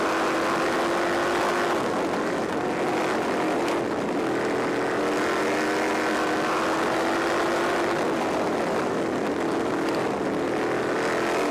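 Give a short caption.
Winged sprint car's engine at racing speed, heard close from on board, its pitch climbing along the straights and falling back through the turns several times.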